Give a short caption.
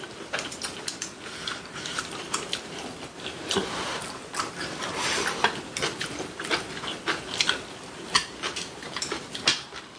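Chopsticks clicking and scraping against ceramic bowls and plates, with chewing of braised kimchi and rice: close-up mukbang eating sounds, many small clicks throughout.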